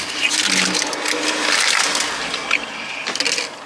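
Eating sounds at close range: crunchy chewing and crackly rustling as takeout fried chicken and fries are eaten and handled, a dense irregular crackle.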